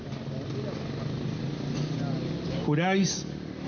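Outdoor traffic noise, a car going by on a nearby street that swells and fades over about three seconds. A man's voice over a public-address microphone starts again about three seconds in.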